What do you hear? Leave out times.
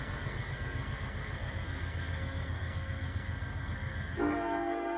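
Amtrak GE Genesis P42DC diesel locomotive and its passenger train passing close at speed, with steady engine and wheel noise.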